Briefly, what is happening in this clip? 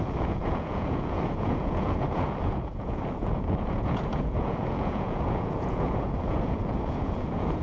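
Strong wind buffeting the microphone.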